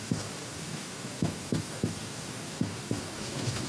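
Marker pen knocking against a whiteboard as a sum is written on it: about six soft, short taps in two quick clusters.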